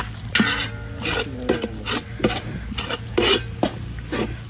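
A metal ladle stirring and scraping sliced onions around the bottom of a large metal cooking pot as they fry in oil for biryani. The scrapes come in quick strokes, about two a second, some leaving a brief metallic ring from the pot.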